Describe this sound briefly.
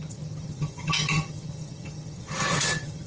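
Handling clatter at a workbench: a printed circuit board being turned over and set down on a wooden desk, and a soldering iron being handled.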